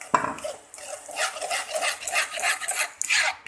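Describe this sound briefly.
Metal spoon scraping and pressing mango pulp through a steel mesh strainer.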